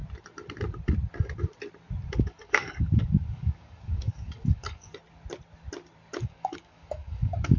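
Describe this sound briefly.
Plastic toy pony and doll being moved along a tabletop: irregular light clicks and soft knocks as the toy's hooves tap the surface.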